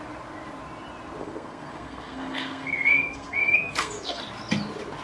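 Garden birds calling: two short whistled notes that rise and fall, a little under a second apart near the middle, among fainter chirps, with a sharp tick just after them.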